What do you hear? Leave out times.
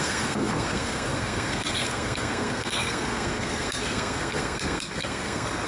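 Hands placing a prawn on a thin sheet of edible wafer paper on a plastic cutting board.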